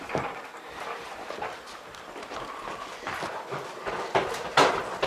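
Footsteps and clothes rustling as people walk across a hard floor: a string of uneven thumps and scuffs that grows louder after about four seconds.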